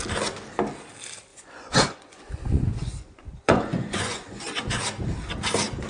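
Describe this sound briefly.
Metal hand plane with a freshly sharpened blade taking repeated quick strokes along a maple board, each pass a short rasping hiss as the blade slices thin shavings.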